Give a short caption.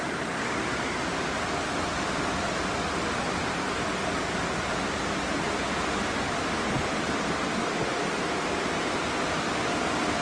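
Conveyor car wash tunnel at work: water spraying and cloth wash brushes turning against a car, a steady rushing wash noise with a faint machine hum.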